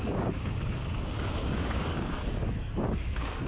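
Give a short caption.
Wind buffeting the microphone during a fast mountain bike descent, with the tyres rolling over dirt and rocks and the bike rattling and knocking over bumps, many short knocks throughout.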